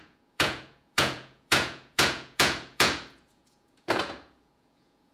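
Claw hammer striking a glued-up laminated wooden bow stem eight times to keep the laminations lined up. Seven sharp blows come about half a second apart, then one more after a pause of about a second.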